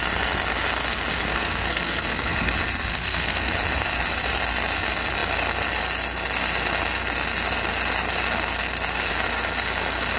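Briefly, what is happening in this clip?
Self-shielded flux-cored arc welding with .068 NR-212 wire from an LN25X feeder, making a vertical-up pass on 6 mm plate. The arc runs steadily without a break.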